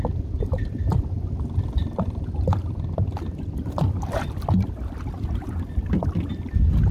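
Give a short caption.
Trotline gear being worked at the side of a small boat: the line and anchor chain run over a roller line puller with repeated clicks and clinks, and water splashes and drips.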